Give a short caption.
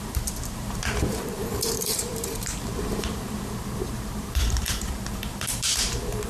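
Sharp clicks and taps of small plastic parts and tools as an inline RJ45 Ethernet coupler's plastic housing is taken apart.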